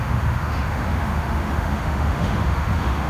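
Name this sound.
insect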